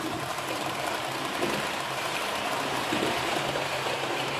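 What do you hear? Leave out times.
H0-scale model train running over the track, a steady hum of wheels on rails and motor that grows louder as the coaches pass close by.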